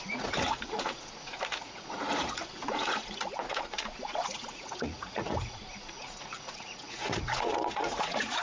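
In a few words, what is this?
water splashing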